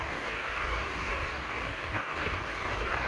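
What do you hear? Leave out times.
Wind rushing over the microphone and wheels rolling on asphalt during a fast downhill ride.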